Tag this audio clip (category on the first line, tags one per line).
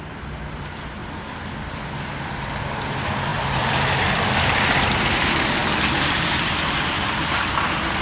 Sound effects > Vehicles
driving
combustionengine